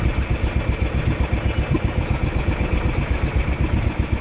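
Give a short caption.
Engine of a motorized outrigger boat running steadily, with a fast, even beat.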